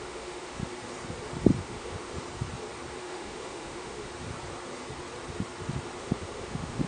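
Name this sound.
fan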